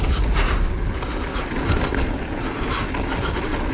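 2020 Specialized Enduro Comp mountain bike rolling fast down a dirt singletrack: tyre noise on the dirt with the bike rattling over bumps a few times, under a heavy low rumble of wind on the microphone.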